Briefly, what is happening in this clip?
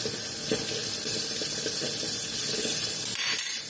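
Stovetop cooking noise.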